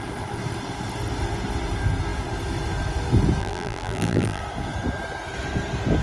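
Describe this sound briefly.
John Deere tractor's diesel engine running steadily as it pulls a disc harrow through tilled soil, a steady droning hum.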